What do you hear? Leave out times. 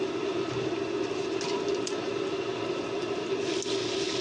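Bread pakoras deep-frying in a large iron kadhai of hot oil, sizzling and bubbling over a steady low mechanical hum.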